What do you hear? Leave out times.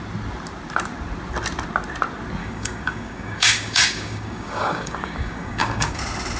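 Plastic toy excavator and dump truck handled on a wooden table: scattered light clicks and knocks of hard plastic.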